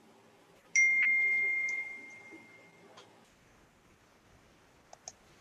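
A single high chime rings out about half a second in and fades away over about two seconds. A few faint clicks follow near the end.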